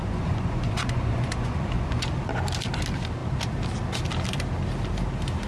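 Paper sticker sheets, envelopes and plastic sleeves being handled on a desk: scattered light rustles, crinkles and taps, busiest around the middle, over a steady low background rumble.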